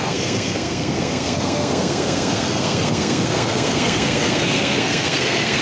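Steady noise of sea surf breaking on the beach, mixed with wind buffeting the microphone; it grows a little louder in the second half.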